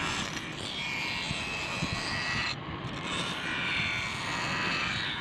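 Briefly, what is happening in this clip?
Bench grinder running with a steel knife blade held against its spinning abrasive wheel: a continuous grinding hiss that swells and eases as the blade is pressed and moved across the wheel.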